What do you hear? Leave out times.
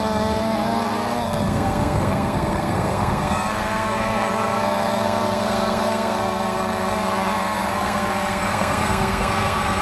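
DJI Phantom FC40 quadcopter's motors and 9-inch propellers whining in flight, loud and close. The pitch of the whine rises and falls as the motors speed up and slow down while the drone manoeuvres.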